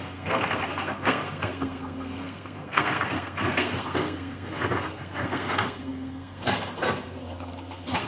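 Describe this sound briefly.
Diesel engine of a hydraulic excavator running steadily under an irregular series of sharp knocks and crunches as it chips felled oil palm trunks.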